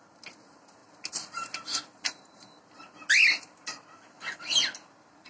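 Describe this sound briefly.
Cockatiel chicks begging in the nest.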